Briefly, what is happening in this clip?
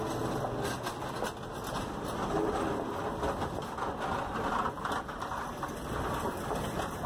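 Passenger coaches of a steam-hauled excursion train rolling past close by: a steady rumble and hiss of steel wheels on rail, with many small clicks and knocks from the trucks.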